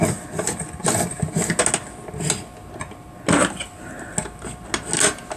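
Scattered light clicks and taps from hands working a sewing machine's needle and bobbin area, drawing up the bobbin thread. One sharper click comes near the end.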